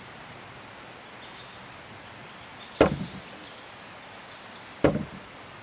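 The wooden beam of a monjolo (water-powered trip hammer) being worked by hand thuds down twice, about two seconds apart. Each heavy wooden thud is followed by a couple of quick rebound knocks as the beam settles.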